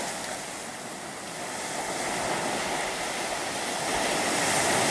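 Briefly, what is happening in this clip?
Sea surf: small waves breaking on a rocky shore.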